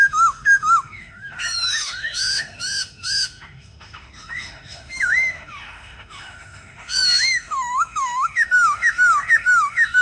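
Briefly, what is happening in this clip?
Caged laughingthrushes (khướu) singing: loud, varied phrases of rapid repeated whistled notes and trills.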